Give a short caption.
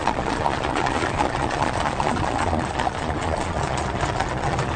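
Horses moving at speed with a wooden cart rolling behind them: a steady clatter of hooves and rattling wheels, thick with fast clicks.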